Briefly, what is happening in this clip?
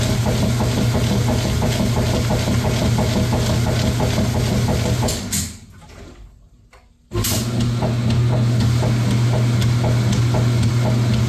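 Top-loading washing machine running: a steady motor hum with an even, rhythmic agitation churning on top.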